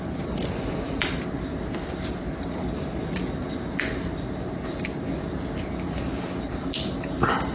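A few sharp, isolated clicks, about four spread out over several seconds, of a precision screwdriver tip prying at a small plastic camera part, with a short scrape near the end, over faint room tone.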